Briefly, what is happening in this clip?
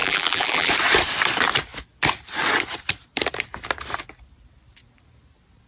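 Plastic wrap and cardboard packaging being torn open and crinkled by hand, with a dense, irregular crackle.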